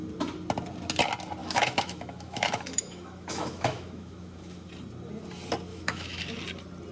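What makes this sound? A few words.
kitchenware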